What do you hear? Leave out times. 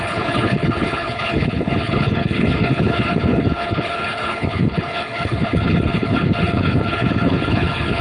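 Wind and road noise from riding in an open moving vehicle, a steady low rumble with a faint constant whine from its motor.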